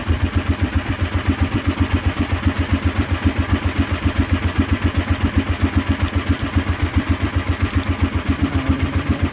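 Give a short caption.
A small fishing boat's engine running steadily, its firing pulses coming fast and even without any change in speed.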